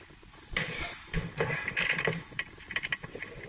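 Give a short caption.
Jorkyball ball hitting the court's walls and players' feet in the enclosed court.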